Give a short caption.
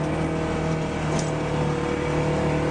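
Vehicle engine running steadily as it creeps along a dirt trail.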